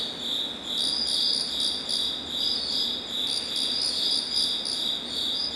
Seoul Arts Tunnel, ramp tunnel, bugs chirping in nice reflection
예술의전당 경사로 터널, 풀벌레